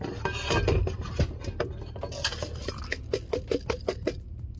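Knocks and clinks of a plastic cup against a small rice cooker's metal inner pot as rinsed rice is tipped into it, ending with a quick run of about six sharp knocks a little after three seconds in.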